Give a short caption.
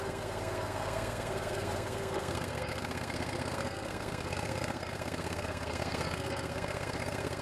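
Skid steer loader's engine running steadily, heard from inside the operator's cab while the machine works its grapple bucket.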